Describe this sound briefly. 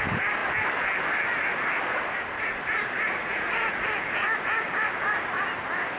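A large flock of mallards quacking and chattering without a break.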